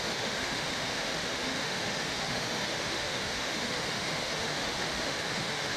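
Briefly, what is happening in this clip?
Running water rushing steadily as an even hiss, with no breaks or changes.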